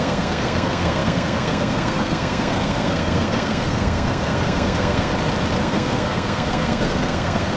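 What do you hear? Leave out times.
Rain falling steadily on a car roof, a dense, even wash of drops with no let-up.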